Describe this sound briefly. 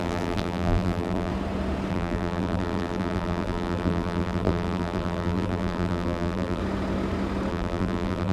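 Steady low motor hum.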